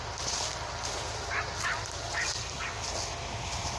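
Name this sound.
animal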